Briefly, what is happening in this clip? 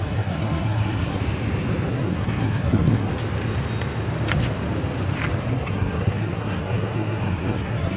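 Wind buffeting a phone microphone over a steady low outdoor rumble.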